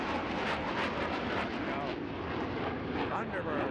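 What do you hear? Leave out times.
USAF Thunderbirds F-16 Fighting Falcon jets flying over in formation.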